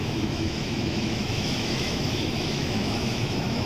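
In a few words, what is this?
train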